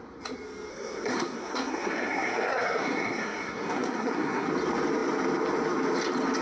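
Power wheelchair's electric drive motors whirring as the chair pulls away, growing louder, after a few sharp clicks in the first two seconds.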